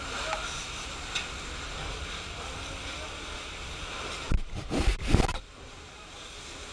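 Steady rushing noise of a fire hose spraying water at a burning building. About four seconds in, a loud cluster of knocks and rumble lasts about a second.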